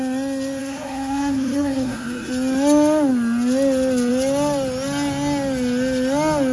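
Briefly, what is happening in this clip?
Electric RC airplane's motor and propeller droning steadily.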